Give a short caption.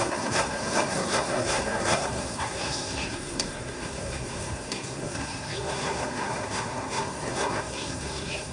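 Broccoli florets sizzling in hot oil in a metal sauté pan, with metal tongs scraping and clicking against the pan as they are tossed, left very crisp.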